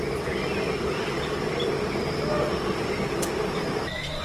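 Forest insects: a low buzzing hum under a steady high-pitched insect whine. About three and a half seconds in, the ambience changes abruptly to a different steady high tone.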